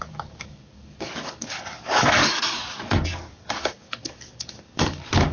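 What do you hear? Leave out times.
HP Stream 11 laptop's plastic case being handled on a wooden table.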